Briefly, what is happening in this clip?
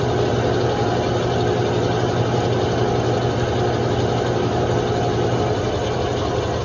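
Electrolux LF10 10.2 kg top-loading washing machine in its spin cycle: the motor and drive run with a steady low hum as the basket spins.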